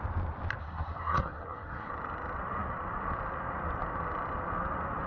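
Fat-tire e-bike riding along a paved path: a steady tire and road rumble with a faint steady whine, and two sharp clicks about half a second in.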